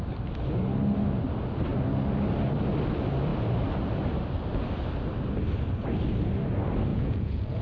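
Sea-Doo Spark personal watercraft engine running at racing speed, its note wavering in pitch, over a steady rush of water spray and wind.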